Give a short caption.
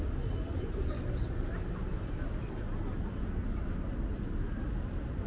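Busy city street ambience: a steady low traffic rumble with passers-by talking.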